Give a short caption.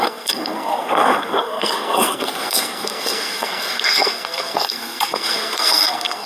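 Close-miked mouth sounds of eating: wet chewing and lip smacks as a series of short sharp clicks.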